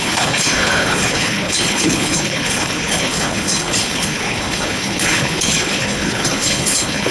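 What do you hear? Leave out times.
Steady background hiss with a few faint clicks and taps scattered through it.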